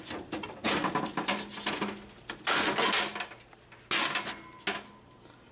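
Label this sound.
air conditioner grille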